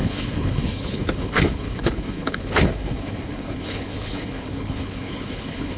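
2002 Oldsmobile Bravada's engine idling steadily after a cold start, heard from beside the car. A few sharp knocks sound over it, the two loudest about a second apart near the middle.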